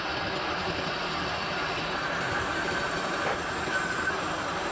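Metal lathe turning the bore of a steel gear blank, the cutting tool grinding steadily against the spinning steel. A few sharp ticks and a short high squeal come about three and a half seconds in.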